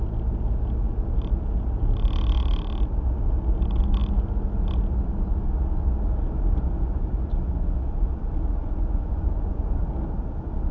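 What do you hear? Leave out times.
Steady low rumble of a car driving, engine hum and road noise, with scattered clicks and rattles.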